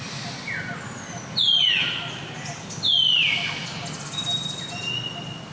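A bird calling twice, each call a high whistled note that slides down in pitch, about a second and a half apart, with a few fainter shorter whistles around them.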